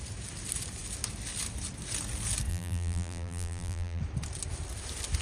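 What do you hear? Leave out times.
Rustling and crackling of dry vine stems and leaves: many small irregular clicks, over a low rumble on the microphone.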